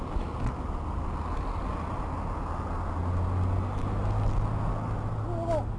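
Wind buffeting and rumble on a bicycle-mounted camera's microphone while riding in road traffic, with car engines close by. A short wavering tone sounds just before the end.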